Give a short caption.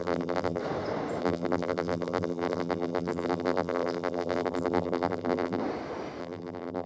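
Multiple-unit passenger train running past on the rails.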